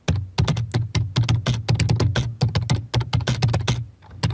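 Typing on a computer keyboard: a quick run of keystrokes, with a brief pause a little after three and a half seconds in.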